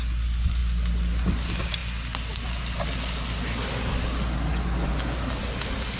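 Squid and octopus sizzling in oil in a frying pan on a portable gas stove, with a few light clicks of metal tongs against the pan over a steady low rumble.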